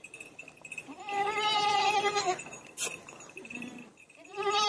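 Young buffalo calf bleating twice, each call about a second long and fairly level in pitch, the second near the end. A faint steady high whine runs underneath.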